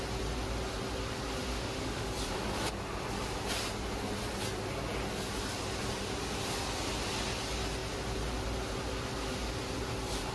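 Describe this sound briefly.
Steady loud machine hum with a rushing noise and a few faint clicks.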